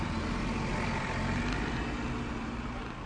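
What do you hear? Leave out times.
Steady rushing traffic noise, with a cat purring beneath it.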